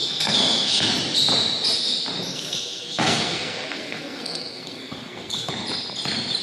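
Basketball dribbled on a hardwood gym floor, with players' footfalls and short high sneaker squeaks echoing in the large hall. A louder thump comes about three seconds in.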